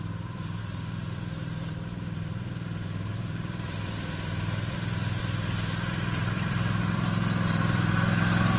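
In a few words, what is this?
riding mower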